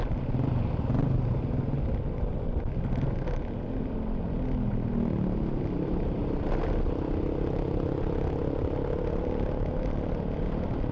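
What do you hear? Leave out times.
Engine of a moving motor vehicle running on the road, with steady wind and road noise on the microphone.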